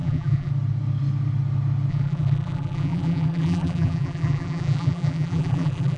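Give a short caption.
Diesel-electric locomotives heading a long loaded coal train pass close by, with a steady, deep engine drone.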